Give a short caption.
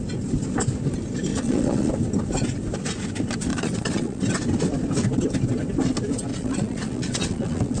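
Scattered light taps and clicks of a knife slicing maki rolls and touching the plastic cutting board, with gloved hands handling the cut pieces, over a low steady kitchen hum. The taps come at an irregular pace, a few louder ones standing out.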